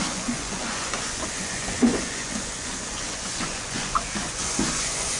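A knife cutting through swordfish loin on a plastic tray, with a soft knock about two seconds in and a small click later, over a steady faint hiss.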